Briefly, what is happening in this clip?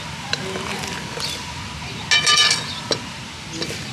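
Metal spoon clinking and scraping against a large metal mixing bowl as dry flour and seasoning are stirred: separate sharp clinks.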